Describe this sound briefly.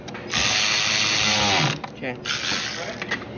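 Cordless electric ratchet tightening the hose clamp on a diesel pickup's air intake tube. It runs in two long bursts and one short one.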